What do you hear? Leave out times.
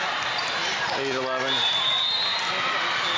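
Steady din of a crowded, echoing sports hall: many overlapping voices, with volleyballs being hit and bouncing on the court floors.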